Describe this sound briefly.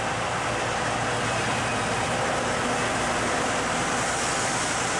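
Log truck's engine running at a steady speed, loud and even.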